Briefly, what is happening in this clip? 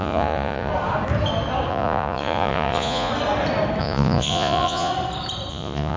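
Basketball bouncing on a hardwood gym court during a game, with players' voices calling out, all echoing in a large indoor hall.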